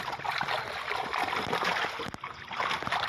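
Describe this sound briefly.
Shallow water sloshing, with many small irregular splashes, as fish are gathered by hand from a water-filled plastic sheet.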